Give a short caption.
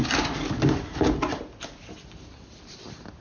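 Packaging being handled: clear plastic blister trays of model parts clicking and crinkling, with cardboard and paper rustling. Scattered sharp clicks.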